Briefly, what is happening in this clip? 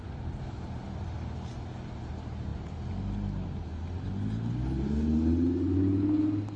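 Supercar engines accelerating away in several short cuts.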